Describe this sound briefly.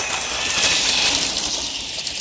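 LEGO Technic tracked RC vehicle, driven by two LEGO XL motors, coming up close and moving away again over dirt and roots.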